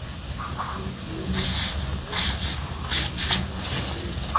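Yu-Gi-Oh! trading cards sliding against one another as they are flipped through by hand: a few faint, short swishes.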